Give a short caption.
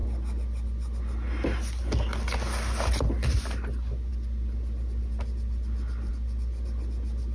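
Colored pencil being stroked across a coloring-book page, a faint steady scratching.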